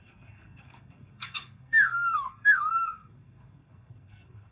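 Black-throated laughingthrush (Garrulax chinensis) singing: a short harsh note about one and a half seconds in, then two loud, clear whistled notes in quick succession, each sliding down in pitch.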